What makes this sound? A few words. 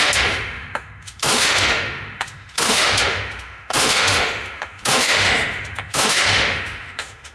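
pistol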